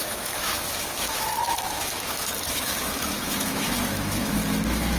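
Thin plastic bag crinkling and rustling in quick irregular crackles as puppies tug at it with their teeth. A low rumble builds near the end.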